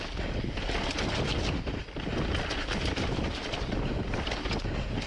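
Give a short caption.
Wind rushing over the camera microphone while a mountain bike rides a rough trail, with frequent knocks from the bike over bumps.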